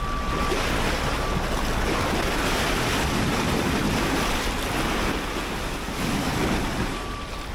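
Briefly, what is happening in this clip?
Small lake waves breaking and washing against the rocks of the shore.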